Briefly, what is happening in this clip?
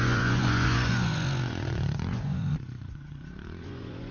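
Pit bike engine revving up and down over and over as it is ridden round the dirt track, the pitch rising and falling with the throttle.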